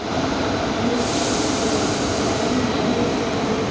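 Electric trains at a station: a steady running rumble with a low hum, and a hiss that comes up about a second in.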